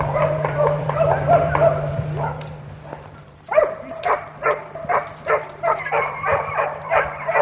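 Hunting hounds baying in a run of quick barks while driving wild boar. The barking fades briefly about two to three seconds in, then resumes at about three barks a second.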